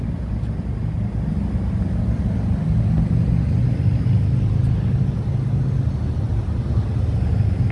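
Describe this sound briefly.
Steady low machine hum from rooftop HVAC equipment running, even in level throughout.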